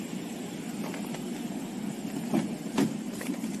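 A motor vehicle's engine idling steadily nearby, with two sharp clicks about half a second apart past the middle.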